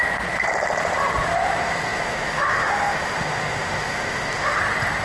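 Steller's jay taking a peanut and leaving a log: a brief rapid flurry of sound about half a second in, then a couple of fainter short sounds.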